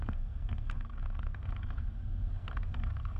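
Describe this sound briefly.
Quad ATV engine running steadily while riding a rough trail, with a higher whine that comes and goes. Scattered knocks and clatter run through it.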